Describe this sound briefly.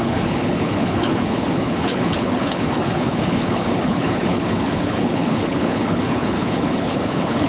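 Steady, even cockpit noise of a Boeing 737 descending on approach, a low rushing of airflow and engine hum with no change in level.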